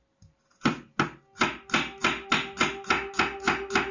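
Kitchen knife slicing peeled garlic cloves on a wooden cutting board: a regular run of crisp chops, about three a second, starting about a second in.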